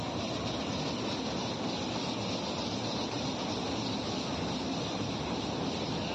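Spinning fairground ride running at speed: a steady, loud rumble and rattle of its machinery and cars going round.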